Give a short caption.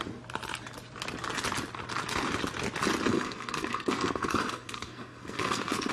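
Thin clear plastic bags crinkling and rustling as the figure's parts are unwrapped and handled.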